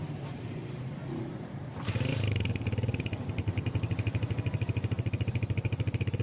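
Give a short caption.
Honda CG125's single-cylinder four-stroke engine running.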